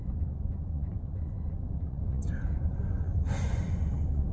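Steady low rumble inside a car's cabin. About three and a half seconds in, a man takes a sharp breath through his nose, lasting about a second.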